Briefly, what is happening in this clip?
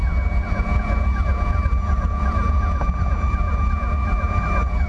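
Emergency vehicle siren wailing over a steady low drone of engine and road noise, heard from inside a moving vehicle.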